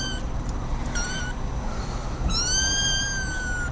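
Young kittens mewing: high-pitched, thin mews, a short one about a second in and a longer, level one in the second half.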